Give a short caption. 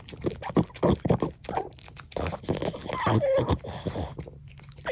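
French bulldog licking whipped cream out of a small plastic tray.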